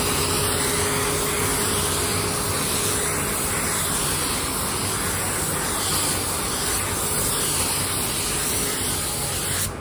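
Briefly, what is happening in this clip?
Spray gun hissing as it lays clear coat in long passes.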